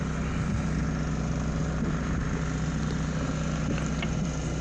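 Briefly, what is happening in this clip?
Steady low drone of a fishing boat's engine running, with a few light knocks on deck.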